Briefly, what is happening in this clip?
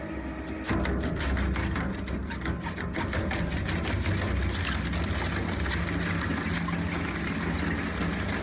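Industrial shredder running.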